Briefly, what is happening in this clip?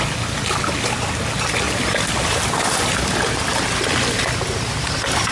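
Water buffaloes wading and wallowing in a muddy pond: water sloshing and splashing, with scattered short sharp splashes and drips over a steady low rumble.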